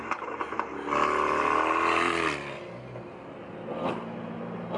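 Tuned turbocharged car accelerating hard with a rising engine note, then lifting off, followed by a couple of sharp exhaust pops.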